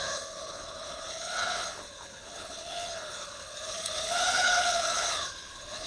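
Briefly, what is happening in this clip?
Eachine Racer 180 tilt-rotor drone's four 2205 brushless motors and propellers whining in flight at a distance, the pitch wavering up and down with throttle.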